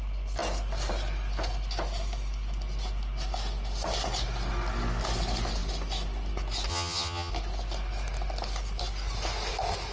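Scattered small clicks, taps and rubbing as hands thread thin wire through holes in plastic cups, twist it tight and press the cups together, over a steady low hum.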